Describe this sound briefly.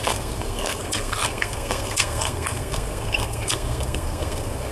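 Close-up chewing and crunching of fresh romaine lettuce and herbs, with many short wet mouth clicks over a steady low hum.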